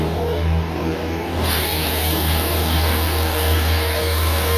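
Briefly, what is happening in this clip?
Bobcat S300 skid steer's diesel engine running steadily under hydraulic load, with scattered knocks as logs are gripped and handled.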